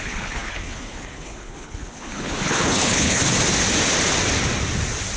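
Small sea waves washing in over a sand and shingle beach close to the microphone. A wave builds and breaks about two and a half seconds in, the loudest moment, then fizzes back down, with wind buffeting the microphone throughout.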